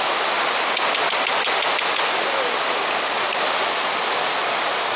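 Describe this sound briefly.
Steady wash of surf and wind on a beach.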